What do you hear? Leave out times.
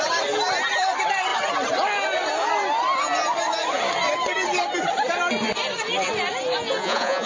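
Crowd of many overlapping voices chattering and calling out at once, with no single voice standing out.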